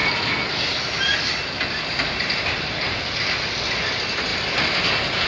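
Freight train of enclosed autorack car carriers rolling past: a steady rumble and rattle of steel wheels on the rails, with occasional clicks.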